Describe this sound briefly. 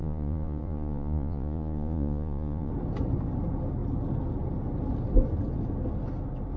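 Car driving along the road, heard from inside the cabin.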